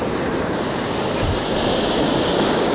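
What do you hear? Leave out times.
Ocean surf breaking and washing in, a steady rushing wash of waves.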